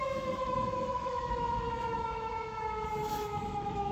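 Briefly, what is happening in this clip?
Federal Signal 2001-130 electromechanical outdoor warning siren sounding a tornado warning: it holds a steady tone.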